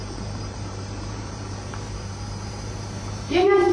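Steady electrical mains hum with faint hiss during a pause, and then a person's voice starting near the end.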